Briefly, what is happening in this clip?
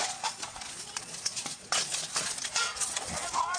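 Longswords clashing against steel armour, helmets and each other in a melee: a rapid, irregular series of metallic clanks and knocks.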